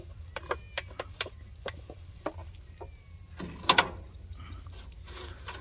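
Light clicks and knocks of a foil tray of meat being handled and set onto the metal grate of a barrel smoker, loudest as a double knock about three and a half seconds in. A bird chirps in quick high runs in the background.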